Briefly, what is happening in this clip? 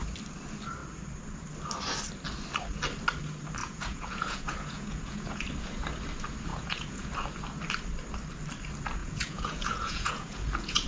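Close-miked chewing and biting of a man eating chicken kottu roti by hand, with frequent small mouth clicks throughout.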